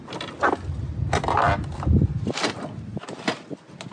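Irregular crunching, rustling and scraping of rubbish being rummaged through by hand, with a few sharp clicks and knocks.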